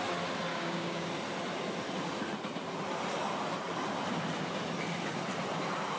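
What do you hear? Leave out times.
Intermodal container freight train passing at speed: a steady rumble and clatter of wagon wheels on the rails.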